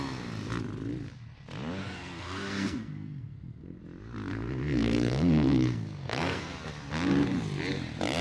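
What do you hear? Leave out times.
Four-stroke motocross bikes revving hard on a dirt track, the engine pitch climbing and dropping again and again with throttle and gear changes as bikes pass close by.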